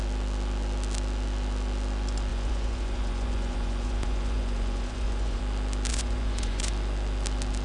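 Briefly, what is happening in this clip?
Steady low electrical hum with a faint hiss, the background noise of a desktop screen-recording setup.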